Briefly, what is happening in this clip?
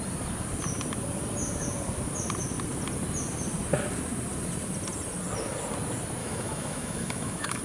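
Steady high-pitched insect drone in tropical scrub forest.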